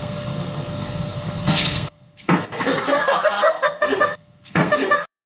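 Steady hiss with a faint hum, a knock about one and a half seconds in, then a person laughing in short repeated bursts that cut off suddenly near the end.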